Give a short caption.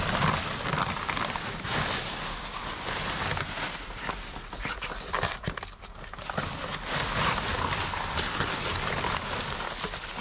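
Plastic trash bags, bubble wrap and paper rustling and crinkling as hands dig through the bags of a dumpster's contents, a continuous rummaging racket.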